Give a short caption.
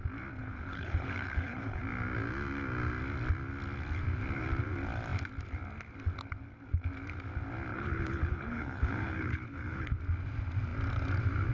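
Race quad's engine running hard at high revs, its pitch rising and falling with the throttle.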